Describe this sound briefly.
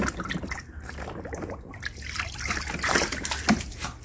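A poodle pawing in a shallow plastic paddling pool, digging at the stones on its bottom: water splashing and sloshing in an irregular run of splashes.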